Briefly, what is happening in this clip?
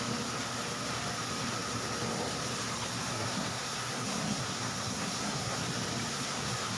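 Mahindra 415 DI tractor's diesel engine running steadily under load while it drives a maize thresher, with the thresher's drum and blower working. The sound is a low steady engine drone with a constant high whine over it and a rushing noise.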